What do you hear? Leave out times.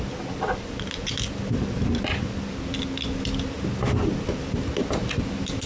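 Small plastic Lego pieces clicking and tapping against a tabletop and each other as they are picked up and pressed together: scattered faint clicks.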